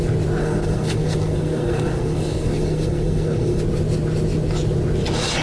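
A cloth towel wiping the steel blade of a folding knife: faint, light rubbing and scratchy strokes.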